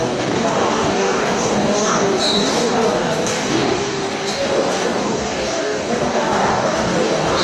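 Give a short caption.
A table tennis ball being hit in rallies: sharp, scattered clicks of the ball on paddles and table over steady background chatter of voices in a large, echoing hall.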